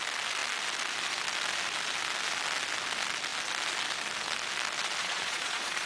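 Steady hurricane rain falling on a wet concrete path and grass, an even hiss that holds at one level.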